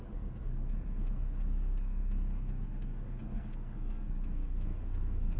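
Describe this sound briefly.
A car's engine and road rumble heard from inside the cabin.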